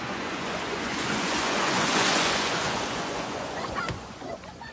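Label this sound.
waves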